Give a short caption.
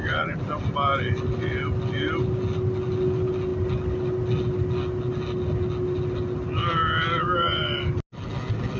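Semi-truck cab at highway speed: a steady low rumble of engine and road noise.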